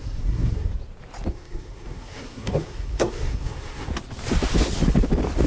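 Wind buffeting a handheld camera's microphone, a low rumble throughout, with a few sharp clicks of handling in the middle and a louder rustle near the end.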